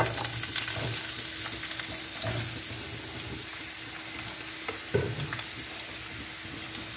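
Sliced onions tipped into hot coconut oil in a pan, sizzling as they hit the oil. The sizzle starts suddenly, is loudest at first and eases off gradually into a steady frying hiss, with a couple of light knocks.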